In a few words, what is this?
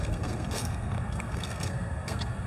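footsteps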